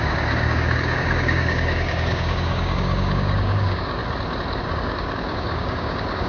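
A motor vehicle's engine running with a deep, steady low rumble. The rumble drops away about three and a half seconds in, leaving a quieter, steady running noise.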